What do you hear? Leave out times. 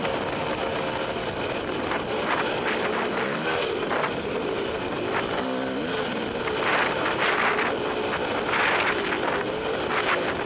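KTM two-stroke enduro motorcycle engine running hard under the rider, its pitch rising and falling with throttle and gear changes, over wind rush, with scattered knocks from the rough trail.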